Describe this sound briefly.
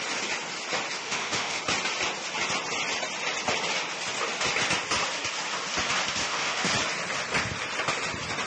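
Heavy hailstorm: hailstones clattering thickly on the street and the corrugated roof sheet overhead, a dense crackle of sharp hits over the steady rush of heavy rain.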